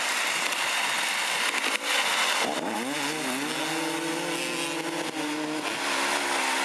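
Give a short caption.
Several dirt-track racing motorcycle engines running hard, their pitch rising and falling as the bikes accelerate and ease off, with spells of engines held at steady high revs.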